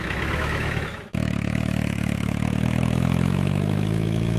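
Car engines pulling away: a Land Rover Defender running for about a second, then, after a cut, a small open roadster's engine driving off, its note rising slowly and steadily in pitch.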